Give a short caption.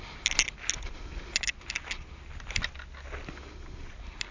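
Crackling, rustling steps in dry grass and sharp clicking handling noises as a crashed foam flying wing is picked up, with wind rumbling on the microphone.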